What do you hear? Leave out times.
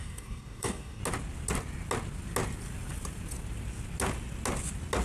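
A heavy knife chopping fish on a wooden log chopping block.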